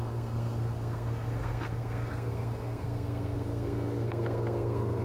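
Steady low mechanical hum of a running motor, with a few faint ticks.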